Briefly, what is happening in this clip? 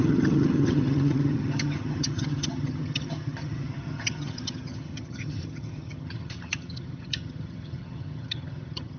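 A motor vehicle passes close by.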